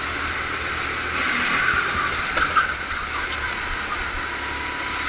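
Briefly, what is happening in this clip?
Go-kart engine running at speed through a lap, heard from on board the kart, its note swelling and falling back as it accelerates and lifts for corners, with a low rumble of wind and vibration underneath.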